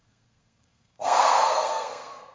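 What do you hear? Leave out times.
A woman breathing deeply during meditation.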